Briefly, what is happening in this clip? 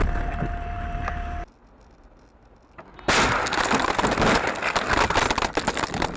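Dashcam recordings of car collisions.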